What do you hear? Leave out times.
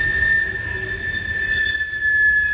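Freight train's container cars rolling past with a steady low rumble, and high steel-wheel squeals rising over it.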